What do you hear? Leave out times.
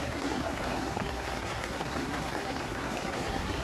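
Heavy rain pouring steadily onto wet pavement and grass, an even hiss of splashing drops.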